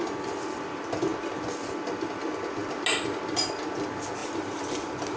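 A metal spatula stirring in a metal kadai of simmering vegetable gravy, then knocking twice against the pan about two and a half seconds in with sharp ringing clinks, over a steady hiss.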